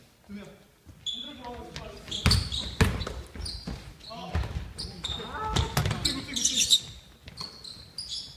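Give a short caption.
A basketball bouncing on a wooden gym floor during play, with players' voices and shouts ringing around a large hall.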